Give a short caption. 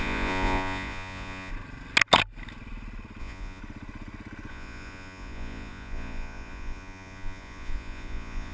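Husaberg FE 390 four-stroke single-cylinder enduro bike engine revving up and down as it is ridden along a rough trail.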